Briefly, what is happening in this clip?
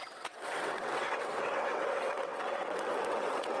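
Skateboard wheels rolling on asphalt in a steady hum.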